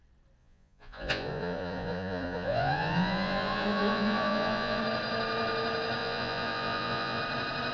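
Electric table power-feed motor on a mill/drill switching on with a click about half a second in, then winding up in pitch and running at a steady whine as it drives the table along the X-axis.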